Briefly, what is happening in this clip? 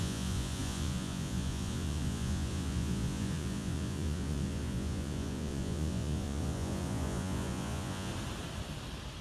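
Heavy ocean surf breaking and washing up a sandy beach: a continuous rushing of water that swells and eases as sets come in.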